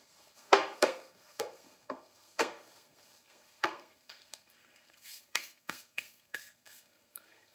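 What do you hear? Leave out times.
Handwriting: short scratchy strokes and taps of a pen on a writing surface.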